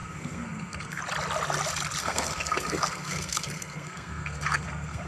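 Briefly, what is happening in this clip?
Shallow stream water splashing and sloshing as hands scoop and stir in it, with trickles running off.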